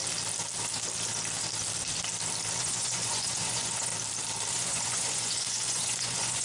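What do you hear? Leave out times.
Cornstarch- and egg-coated tofu frying in oil in a wok: a steady sizzle with dense fine crackling.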